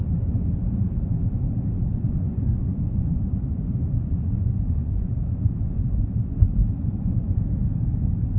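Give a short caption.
Steady low rumble of a car's road and engine noise heard from inside the cabin while driving, with a few faint clicks.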